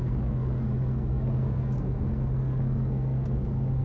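Steady drone of a moving car heard from inside the cabin: engine and road noise with a constant low hum.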